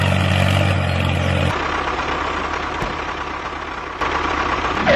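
Tractor engine running steadily with a low, even note; about two seconds in the sound changes to a thinner, noisier running sound, which grows louder near the end and cuts off suddenly.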